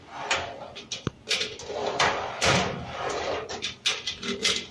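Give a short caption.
Steel drawers of a Snap-on tool cabinet being pulled open and pushed shut while loose parts inside are handled: about a dozen sharp, irregular knocks and clunks with rustling between.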